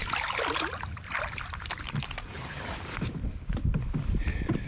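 Water splashing beside a boat as a released redfish kicks away from the angler's hand, then lighter sloshing with a few knocks.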